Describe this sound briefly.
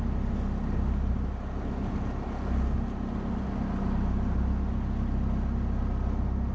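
Boat engine running steadily under way, a constant low drone.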